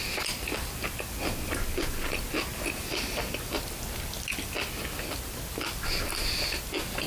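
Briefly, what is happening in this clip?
Close-miked chewing and crunching of food, with wet mouth sounds and scattered sharp clicks, typical of an eating-show recording.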